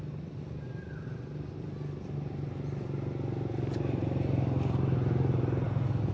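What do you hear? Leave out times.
A motor vehicle's engine passing by.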